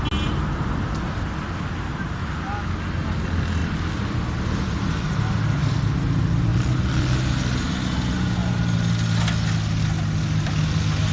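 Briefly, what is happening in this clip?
Road traffic: motor vehicle engines running and passing.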